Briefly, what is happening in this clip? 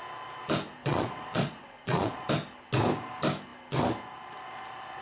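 Magnetic contactors in a three-phase motor control circuit clacking in and out as the push buttons are worked, about ten sharp clacks in irregular succession. A steady hum starts with the first clack and stops with the last.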